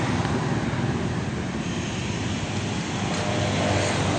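Steady street traffic noise from passing vehicles.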